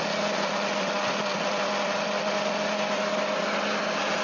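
Single-serve bullet-style blender motor running steadily, blending fruit chunks and juice into a smoothie; it starts a fraction of half a second in.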